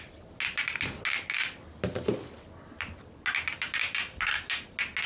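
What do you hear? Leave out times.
Massage percussion on bare skin.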